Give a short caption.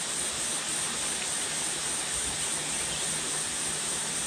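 Insects droning steadily in a high, even buzz.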